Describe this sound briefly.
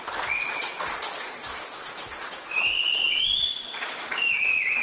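A small group clapping, with a person whistling shrilly.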